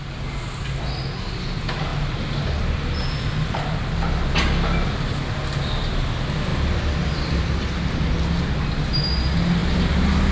In the square of the temple, Birds sound, traffic sound, The sound of nearby markets